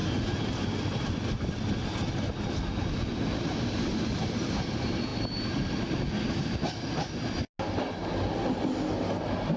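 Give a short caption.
Passenger train running on rails, heard from inside a coach: a steady rumble and clatter from the wheels, broken by several abrupt cuts.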